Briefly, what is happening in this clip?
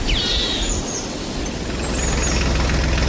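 Birds chirping again and again.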